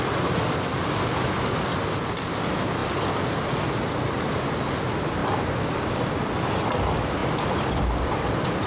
La Rosière, Saint-Fromond, France - The storks of the Chateau de la Rivière
Rather difficult weather conditions and hard to approach damsels but above all a very good time to observe these peaceful storks in their nests on the remains of the Chateau de la Rivière.
Mono.
An old AKG C568EB.
TAscam DR100MK3.
France métropolitaine, France, 2 April 2021, 17:00